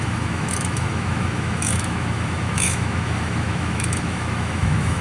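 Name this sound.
ratchet wrench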